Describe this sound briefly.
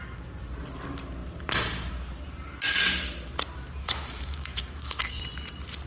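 A hard plastic slime container handled and opened over a glass bowl.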